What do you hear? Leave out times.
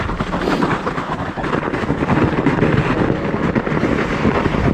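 Knobby mountain-bike tyres crunching and crackling continuously over packed, rutted snow on a descent, with the bike rattling over the bumps.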